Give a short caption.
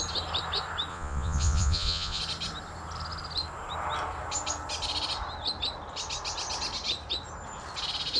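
Small songbirds chirping and twittering in quick repeated series throughout.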